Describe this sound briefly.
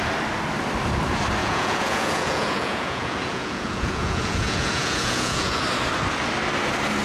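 Heavy truck hauling a trailer of cut steel bridge girders.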